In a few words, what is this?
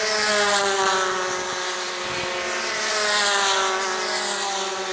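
go-kart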